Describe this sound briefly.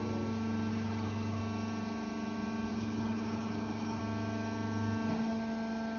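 Hydraulic power unit of an industrial cardboard baler running with a steady electric hum.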